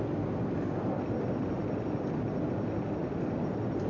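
Steady room noise in a hall: an even low rush without speech, with a faint thin high tone coming in about a second in.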